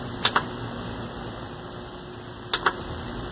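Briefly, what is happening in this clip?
Push buttons on a Channel Master set-top box clicking as they are pressed.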